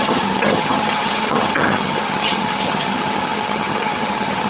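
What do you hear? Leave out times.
Chopped onions and whole spices sizzling steadily in hot oil in a metal pot, stirred with a wooden spoon that gives a few light knocks against the pot.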